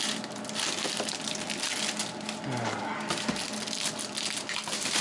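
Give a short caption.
Clear plastic shrink-wrap crinkling and crackling as it is torn and pulled off a graphics card's cardboard box, with many irregular sharp crackles.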